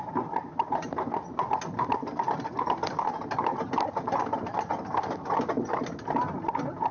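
Hooves of a pair of buggy horses clip-clopping on a paved road at a trot, a quick, even run of clacks, several a second.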